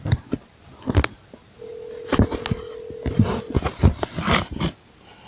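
Telephone ringback tone heard through a phone's speaker: one steady ring of about two seconds, the sign that the dialled call is ringing and not yet answered. Around it are handling rustles and short taps, with one sharp tap about two seconds in.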